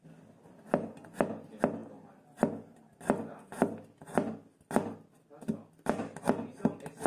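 Kitchen knife chopping on a cutting board, starting about a second in and going at roughly two strokes a second.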